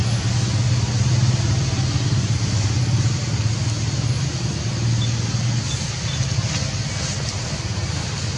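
A steady low rumble, like a motor vehicle running nearby, with a few faint high ticks about two-thirds of the way through.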